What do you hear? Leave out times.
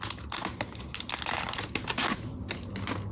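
Plastic wrapper of a 2019-20 NBA Hoops cello pack of trading cards being torn open and crinkled, with the stack of cards slid out and handled.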